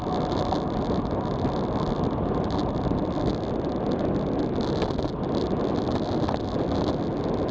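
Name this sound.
wind noise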